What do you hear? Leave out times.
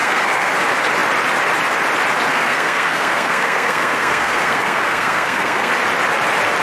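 Large theatre audience applauding, dense and steady.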